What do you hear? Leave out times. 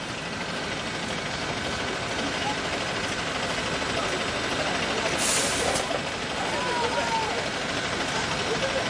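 Wright StreetLite DF single-deck bus running close by.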